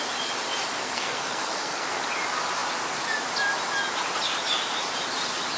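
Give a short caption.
Garden ambience.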